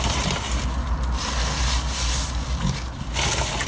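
Chewing and wet mouth noises from a mouthful of chicken sandwich with lettuce and tomato, with a brief louder patch a little after three seconds, over a steady low hum.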